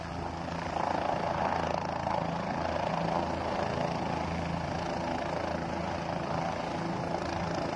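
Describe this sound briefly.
Helicopter coming in to land, its rotor and engine loud and steady.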